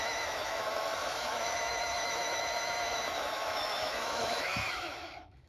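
Milwaukee battery-powered chainsaw cutting through a fallen tree trunk, its electric motor a steady whine. It stops about five seconds in.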